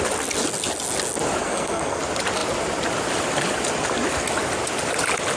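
River current flowing steadily over the streambed, a continuous rushing wash close to the water's surface. A few faint ticks about half a second in and a short tap near the end.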